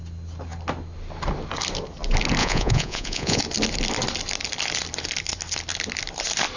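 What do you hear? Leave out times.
Foil wrapper of a retail pack of football trading cards crinkling and being torn open by hand.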